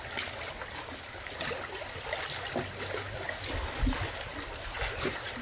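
Gentle sea water lapping and trickling among shoreline rocks, a faint steady wash with many small splashes and drips, and a few low bumps, the loudest about halfway through.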